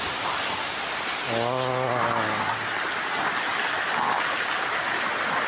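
Steady rain falling on a greenhouse roof, an even hiss, with a short drawn-out hum of a man's voice about one and a half seconds in.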